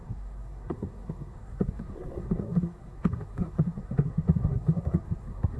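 Typing on a computer keyboard: a run of quick, irregular key clicks, sparse at first and denser from about one and a half seconds in, over a low steady hum.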